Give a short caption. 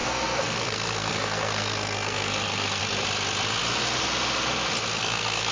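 Tractor diesel engines running steadily and hard, under load as two tractors pull against each other in a tug-of-war.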